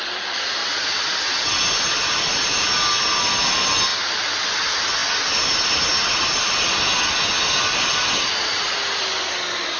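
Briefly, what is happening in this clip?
Hikoki angle grinder starting up with a high whine, its disc grinding into a concrete paving slab in loud gritty stretches.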